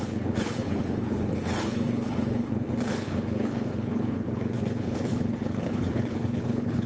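Quad (ATV) engines running at a steady, unchanging pitch, with a few short rushes of hissy noise over the top.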